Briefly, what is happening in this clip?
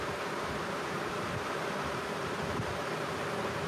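Steady room noise: an even hiss with a faint humming tone, unchanging throughout.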